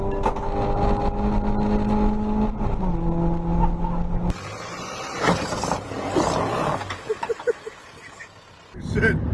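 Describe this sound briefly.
Several short vehicle clips cut together.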